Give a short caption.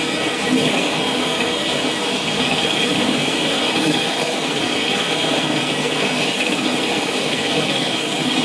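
Power drill running steadily with a 10 mm diamond core bit, grinding dry through window glass, the inner pane of a double-glazed window.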